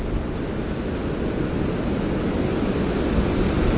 stormy afternoon, squeaking tree, some rain
the city, the country & me: january 2, 2015